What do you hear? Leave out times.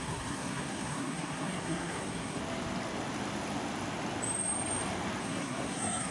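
Steady road traffic noise, an even wash of passing vehicles.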